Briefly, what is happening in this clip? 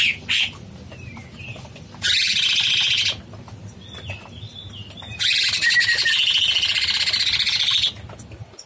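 Caged blue-winged leafbird (cucak cungkok) singing.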